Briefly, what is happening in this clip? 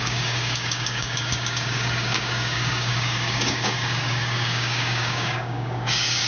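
Gas torch flame hissing steadily as it heats platinum in a casting crucible, over a low steady hum.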